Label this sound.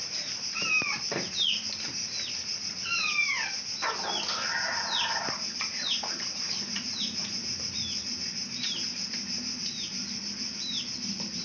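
bird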